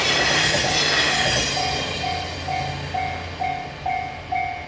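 A passenger train's coaches roll past with steady wheel and rail noise that slowly fades. Over it a railroad crossing's bell rings about twice a second, growing clearer from about halfway. Everything cuts off suddenly near the end.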